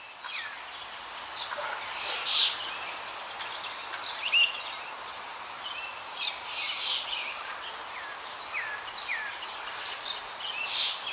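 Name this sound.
waterfowl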